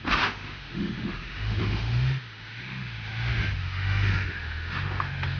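Nissan Patrol Y60 off-roader on 37-inch tyres crawling over creek-bed rocks, its engine running low and revving up twice under load. A sharp knock sounds about half a second in.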